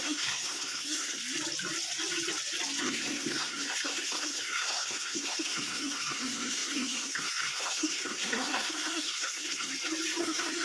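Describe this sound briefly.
Water running steadily from a wall tap into a plastic bucket, a constant splashing hiss.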